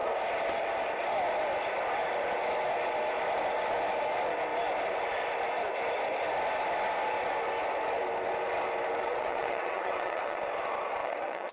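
CB radio receiving a distant skip (DX) transmission: a loud, steady rush of static that switches on abruptly and cuts off abruptly near the end as the far station unkeys. Any voice in it is buried too deep in the noise to make out.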